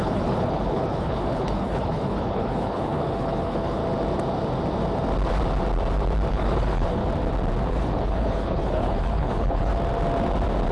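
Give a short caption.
Loud steady drone of a skydiving jump plane's engine and propeller heard inside the cabin.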